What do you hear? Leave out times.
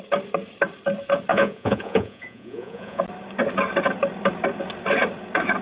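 Garlic and chopped red onion sizzling in hot oil in a stainless-steel skillet, with a wooden spatula scraping and knocking against the pan in frequent clicks.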